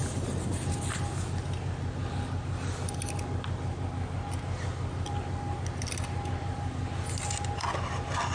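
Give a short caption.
Ship's diesel engines throbbing low and steady, with a faint steady hum tone over them and scattered light clicks.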